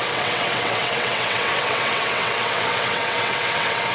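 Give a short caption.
Steady mechanical drone of a moving vehicle heard from inside a car, with several held humming tones over a constant rushing noise.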